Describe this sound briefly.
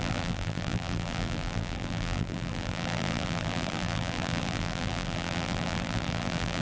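Steady rushing of shallow river water running over stones.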